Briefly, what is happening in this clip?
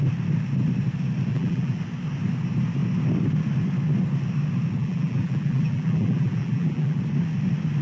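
Wind buffeting the nest camera's microphone: a steady low rumble that swells and eases in several gusts.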